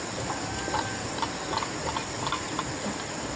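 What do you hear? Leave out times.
A steady high insect whine over the undergrowth.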